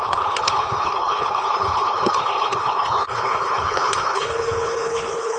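Electric drive motor and gearbox of a Huina RC dump truck whining steadily as it crawls over dirt and twigs, with scattered small clicks and crackles. About four and a half seconds in, a second, lower steady hum joins.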